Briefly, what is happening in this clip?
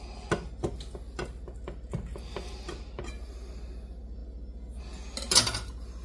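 A metal knife and pan clinking and tapping as a cooked frittata is cut in a nonstick frying pan.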